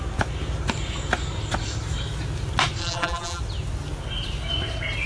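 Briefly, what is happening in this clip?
Hand tools, a hoe and a wooden tamper, striking packed soil.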